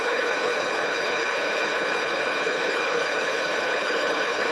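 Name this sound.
heat gun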